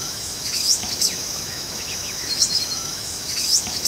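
Rainforest ambience: a steady high-pitched insect drone, with a few short bird chirps over it.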